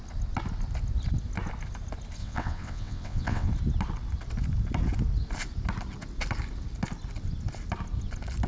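A basketball being dribbled on an outdoor court: single bounces come about once a second at an uneven pace as the player weaves between cones.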